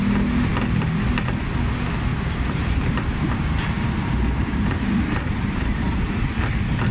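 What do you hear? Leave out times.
Hong Kong double-decker tram running along its rails, heard from on board.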